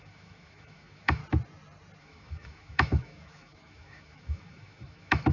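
Sharp knocks, mostly in close pairs about every two seconds, with a few weaker single taps between them, over a faint low hum.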